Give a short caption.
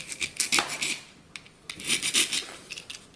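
Flat hand file rasping against the clipped-through rear eye of a fishing wobbler lure, in many short, uneven strokes, smoothing off the sharp corners left by the cut.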